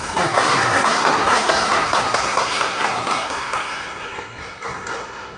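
Audience applause, many hands clapping at once, that dies away over a few seconds.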